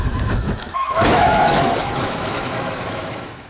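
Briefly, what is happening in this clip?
Car crash heard from a dashcam inside the car.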